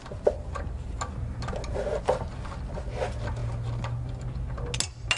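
Ratchet clicking as a 10 mm socket on an extension spins out the loosened nut of an A/C compressor hose fitting, with irregular clicks and a few sharper metal knocks near the end, over a steady low hum.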